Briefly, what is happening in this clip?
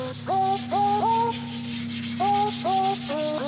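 Sandpaper rubbed by hand over painted sheet metal in a car's engine bay: quick back-and-forth scratchy strokes, prepping the surface for paint.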